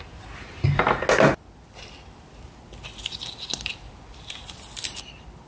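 Handling noises of small hard objects: a short clatter of clicks about half a second in, then light clicking and scraping as a glass gel polish bottle and its brush cap are handled by long rhinestone-covered nails.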